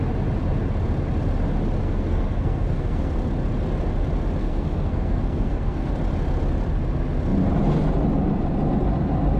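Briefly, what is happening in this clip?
Single-engine light aircraft's piston engine and propeller heard from inside the cockpit during the takeoff run.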